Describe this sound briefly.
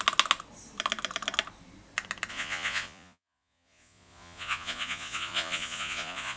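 Typing on a mechanical keyboard built with lubed and filmed Gateron Milky Top Black linear switches and PBT keycaps in an acrylic-bottom IDOBAO ID80 case with foam inside: dense, fast keystroke clacks. A few short bursts of typing come first.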